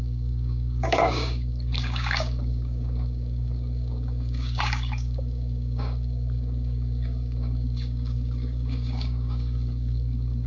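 Electric potter's wheel running with a steady low hum, under a few short wet splashing and dripping sounds from the water-soaked sponge and clay, about one to two and a half seconds in and again about four and a half seconds in.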